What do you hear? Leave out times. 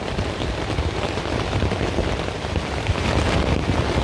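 Heavy rain coming down hard on the Naturehike Opalus 2 tent, heard from inside.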